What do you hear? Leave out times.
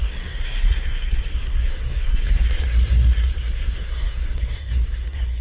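Wind buffeting the action camera's microphone, with the hiss of edges sliding over groomed snow during a downhill run.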